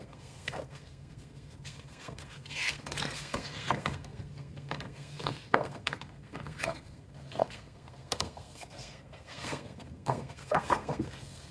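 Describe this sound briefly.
Sketchbook pages being turned and handled: paper rustling and crinkling in irregular bursts, with sharp little ticks of sheets snapping over.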